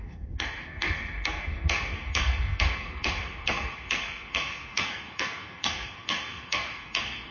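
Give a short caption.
Felling wedges being hammered into the cut of an oak tree.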